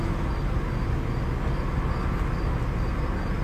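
Steady low rumble of car cabin noise, with faint high chirps repeating about three times a second.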